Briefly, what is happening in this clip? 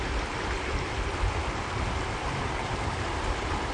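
Shallow river water rushing steadily over rocks in riffles, with a low rumble underneath.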